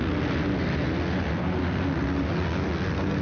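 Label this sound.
motorcycle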